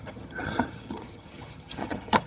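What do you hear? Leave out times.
Scattered clicks and knocks of hand work, intake parts and tools being handled and fitted.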